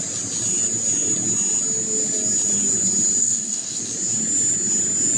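Finishing Touch Flawless facial hair remover's small motor running with a quiet, steady buzz and a constant high whine as its rotating head is passed over the skin.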